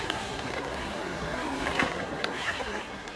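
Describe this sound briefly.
Ocean surf washing up onto a beach.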